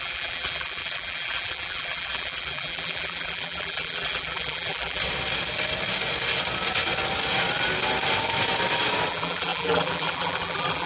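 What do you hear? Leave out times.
Stick-welding arc crackling and sizzling as a bead is run.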